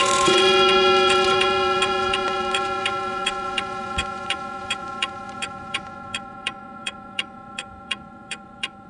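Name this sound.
clock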